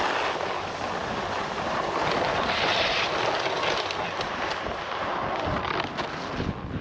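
Snowboard sliding over packed snow: a steady scraping rush from the board, with wind on the microphone, easing off near the end with a few short scrapes or knocks.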